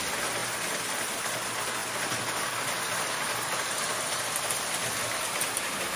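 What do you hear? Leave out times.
Lionel three-rail electric model train running on metal track, with a steady rushing clatter of its wheels on the rails and its motor running. A steady low hum lies under it, with a few brief clicks.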